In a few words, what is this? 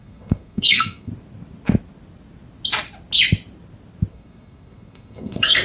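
budgerigar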